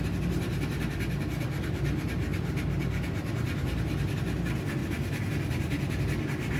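A red crayon scribbling on paper laid on a wooden tabletop, a steady rubbing scratch made of rapid back-and-forth strokes as a drawn mouth is coloured in.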